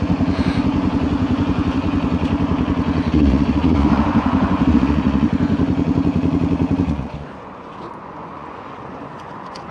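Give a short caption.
Motorcycle engine under way.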